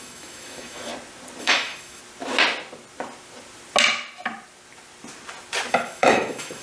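Small wooden blocks being handled and set down on a wooden board, giving a series of irregular sharp wooden knocks and clatters, the sharpest about four seconds in.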